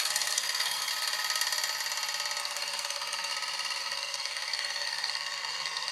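A commercial chocolate fountain's motor running steadily, turning the auger that lifts the melted chocolate up the tower: a steady hum made of several high, even tones.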